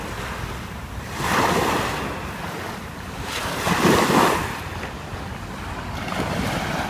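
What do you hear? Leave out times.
Small waves breaking and washing up onto a sandy beach.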